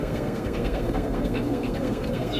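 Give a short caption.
Car engine and road noise heard from inside the cabin as the car pulls away and drives along at steady speed.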